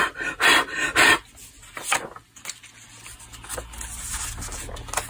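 Paper rustling in three short bursts from pages and specimen papers being handled, then quiet with a few light ticks as things are set down.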